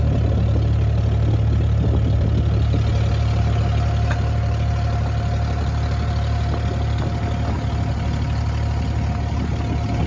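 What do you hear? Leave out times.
A small wooden boat's engine runs steadily under way, a low hum with a steady higher whine on top, over the rush of water along the hull.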